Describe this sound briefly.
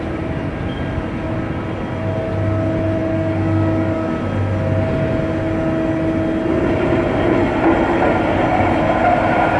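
Workshop machinery running with a steady mechanical hum that carries a few held tones.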